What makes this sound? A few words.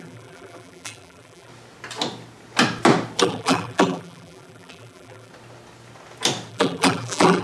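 lathe compound slide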